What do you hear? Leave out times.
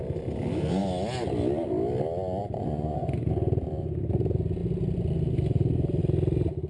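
Small 65cc two-stroke dirt bike engines running close by: a fast, steady idle throughout.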